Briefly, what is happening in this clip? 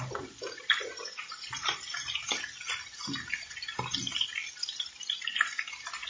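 Chicken drumsticks frying in hot oil in a pan.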